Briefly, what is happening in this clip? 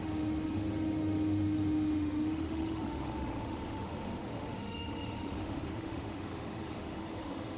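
Interior of a city transit bus on the move: steady engine and road noise with a constant mid-pitched whine that dips briefly now and then.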